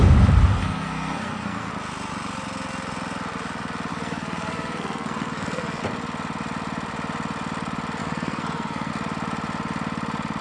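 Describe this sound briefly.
Rototiller's small gasoline engine, a newly fitted Harbor Freight replacement, running steadily while tilling.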